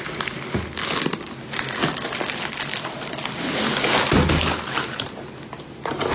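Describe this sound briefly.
Clear plastic wrapping and cardboard packaging crinkling and rustling in irregular bursts as a rolled diamond painting canvas in its plastic sleeve is drawn out of its box.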